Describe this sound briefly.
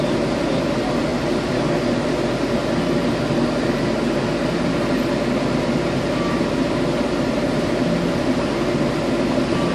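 Truck engine idling steadily, heard from inside the cab, with an even hum that does not change.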